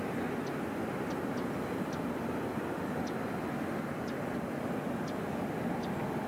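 Steady outdoor rumble with no clear pitch, with faint short high chirps recurring roughly once a second.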